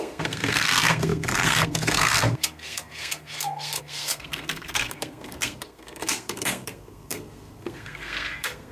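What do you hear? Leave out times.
Small magnetic balls clicking and clacking as they snap together and are pulled apart by hand, in quick irregular clicks.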